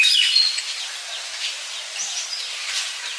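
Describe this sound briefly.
Birds chirping and calling, with scattered faint clicks.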